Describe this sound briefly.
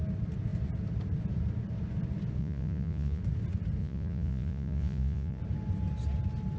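Cabin noise of a Boeing 787-9 airliner rolling on the ground: a steady, loud low rumble of engines and airframe.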